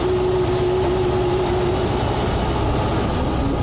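Tractor-driven stationary thresher running steadily as canola stalks are fed into it, its drum turned by the tractor's PTO shaft. The engine and machine make a loud, even noise with a mid-pitched tone that wavers slightly.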